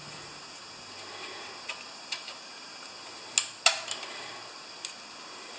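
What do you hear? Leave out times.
Small screwdriver clicking and scraping against the aluminium clamp of a generator engine's governor arm as it is worked into the slot to spread it. There are a few sharp metallic clicks.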